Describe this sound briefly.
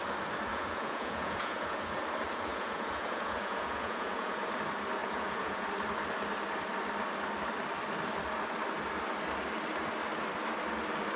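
Powerloom mill machinery running: a loud, steady, unbroken mechanical din with no pauses.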